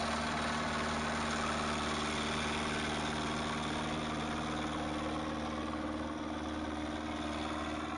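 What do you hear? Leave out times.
A low, quieter rumble with a single click, fading away.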